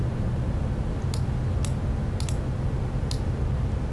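Computer mouse clicks: five short, sharp clicks spread over about two seconds, two of them in quick succession like a double-click, over a faint steady low hum.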